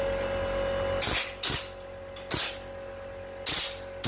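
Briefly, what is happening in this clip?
Short, sharp spray blasts, about two dozen in irregular runs, cleaning dust out of the parts of a CNY E900 embroidery machine, over a steady hum.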